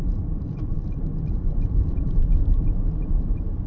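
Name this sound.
car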